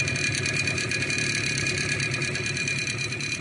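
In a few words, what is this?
boat motor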